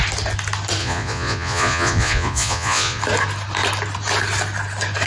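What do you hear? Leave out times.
A cardboard product box handled and opened by hand.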